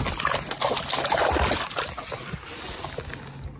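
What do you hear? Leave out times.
Close handling noise as a small fish is unhooked by hand.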